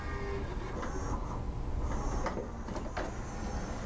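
Pioneer CLD-3390 LaserDisc player's motorized disc tray sliding out to open, a steady motor rumble with a few light mechanical clicks.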